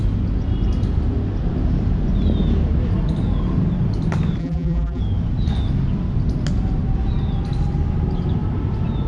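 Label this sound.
cricket bat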